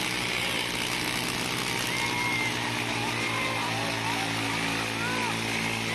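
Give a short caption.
Two diesel tractor engines, a Swaraj 855 XM and an old Eicher 5660, running hard and steady under full load as they pull against each other in a tug-of-war. Crowd shouts and calls ride over the engine drone.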